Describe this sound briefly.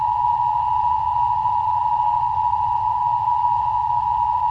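Emergency Broadcast System Attention Signal: two tones of 853 and 960 Hz sounded together as one steady, unbroken dual tone, the signal sent during a test of the Emergency Broadcast System.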